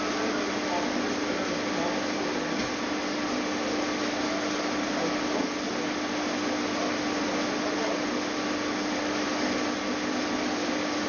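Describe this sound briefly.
Small water turbine and its belt-driven electric generator running steadily: a constant whirring rush with a steady mid-pitched tone running through it.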